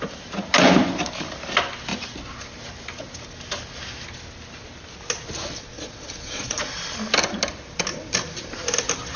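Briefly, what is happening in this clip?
Handling noises as a new timing belt is worked by gloved hands around the pulleys of a Volvo five-cylinder engine.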